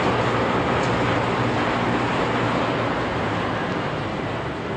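Fireboat's engines running as it maneuvers close alongside the pier: a steady low rumble with a broad rushing noise over it, easing slightly over the last second or two.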